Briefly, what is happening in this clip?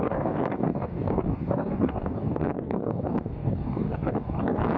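Wind buffeting the microphone of a motorcycle rider at road speed, coming in uneven gusts over the motorcycle engine running underneath.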